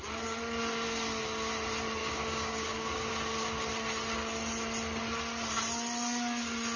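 Immersion blender (600 W) motor running steadily, blending soup in a pot: a faint, even hum.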